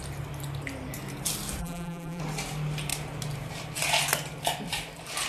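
Eating and handling sounds: a crisp fried spring roll chewed close to the microphone, and a few clicks and taps as spring rolls are picked from a plate, about three and a half seconds in. Under it runs a steady low hum.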